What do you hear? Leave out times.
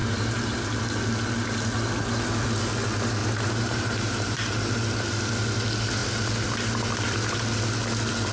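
Roscos, rings of sweet egg and olive-oil dough, deep-frying in hot oil in a pan: a steady sizzle over a low hum.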